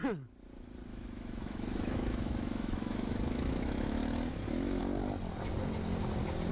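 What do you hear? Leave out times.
Dirt bike engine running as the bike rides along.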